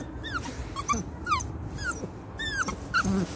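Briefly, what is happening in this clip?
A three-month-old Jagdterrier puppy whimpering: a rapid string of short, high whines, many falling in pitch.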